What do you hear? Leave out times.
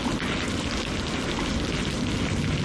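Steady rain falling, with many single drops ticking through it.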